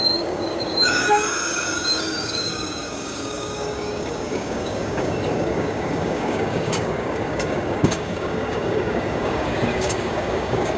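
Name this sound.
train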